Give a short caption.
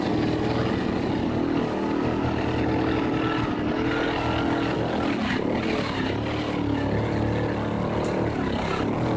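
Motorboat engine running steadily at cruising speed, a constant hum with a slight waver in pitch, over a continuous rush of wind and water.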